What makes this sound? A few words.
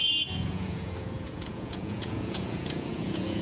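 traffic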